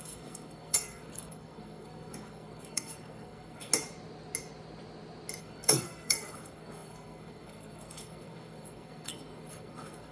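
Fork clinking and scraping against a plate while eating: a few separate clicks, the loudest a little past the middle, over a steady low hum.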